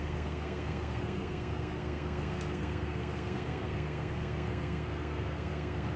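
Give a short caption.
Steady mechanical drone of a running motor, a constant low hum with a held tone above it, unchanging throughout. A few faint light ticks sound now and then over it.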